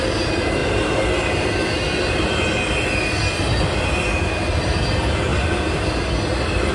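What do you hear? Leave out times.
Intermodal freight train's well cars and container cars rolling past close by: a steady rumble of steel wheels on rail with a regular clicking beat.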